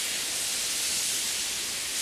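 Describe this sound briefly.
Steam locomotive working hard uphill with a passenger train, drawing closer: a steady hiss of steam with soft exhaust beats.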